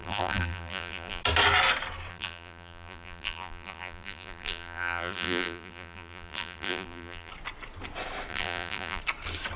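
Eating noises: a metal spoon clicking and scraping against a griddle pan and dishes, about a dozen scattered clinks, with a couple of short breathy mouth sounds of chewing and eating around one and a half and five and a half seconds in.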